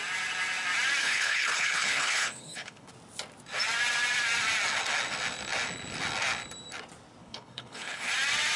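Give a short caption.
Lug nuts and socket clicking as they are fitted by hand.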